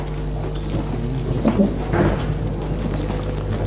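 Footsteps and shuffling on a studio floor, scattered light knocks over a steady electrical hum, with a slightly louder patch about two seconds in.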